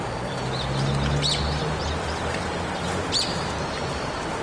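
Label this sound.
bird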